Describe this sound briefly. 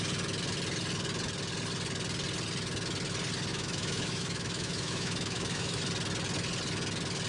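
Gasoline engine of a motorised outrigger boat (bangka) running steadily under way, with a steady hiss of water and wind over it.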